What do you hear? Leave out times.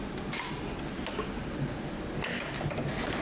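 Scattered small clicks and taps from handling and aiming a PCP air rifle over a steady background hum.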